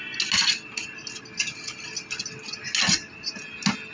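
Steel spoon clinking and scraping against a stainless steel bowl as curd is beaten smooth: quick, irregular clicks with a few louder knocks.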